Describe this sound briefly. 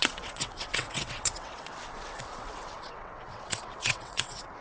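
Scattered sharp clicks and taps from a knife and hands working a raw bison carcass on a wooden table.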